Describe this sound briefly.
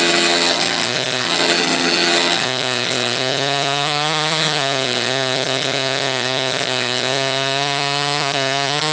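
Craftsman chainsaw cutting into a tree trunk, its pitch dipping and recovering as the chain bites into the wood.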